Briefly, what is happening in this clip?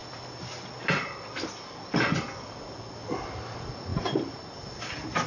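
Metal tyre levers and a spoked motorcycle wheel clinking and knocking on a wooden workbench as the wheel is handled during a tyre change. There are separate knocks.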